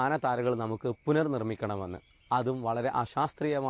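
A man talking in Malayalam, with short pauses, over a steady high-pitched drone of insects such as crickets.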